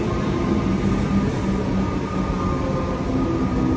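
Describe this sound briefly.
Comeng electric suburban train moving at the platform: a steady rumble with several held whining tones, some of which slowly fall in pitch.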